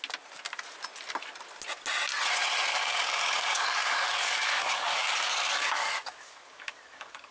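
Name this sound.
spray can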